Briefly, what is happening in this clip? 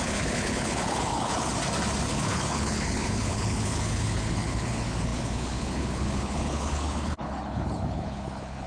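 Cars driving past on a road, with engine hum and tyre noise.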